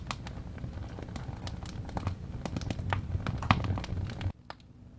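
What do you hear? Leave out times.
Apple Pencil tip tapping and ticking on the iPad's glass screen as strokes are drawn: many short, irregular clicks over a low steady hum.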